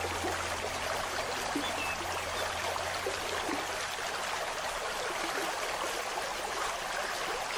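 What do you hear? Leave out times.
Steady rushing of a flowing stream, a nature-sound background track.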